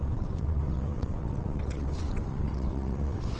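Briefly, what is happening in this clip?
A cat grooming itself, its tongue licking its fur in faint scattered clicks, over a steady low rumble.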